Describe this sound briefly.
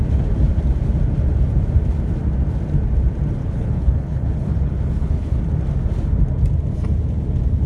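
Car driving through a snowstorm, heard from inside the cabin.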